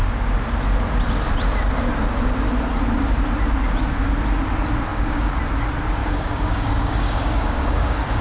all the mornings of the ... - apr 24 2013 wed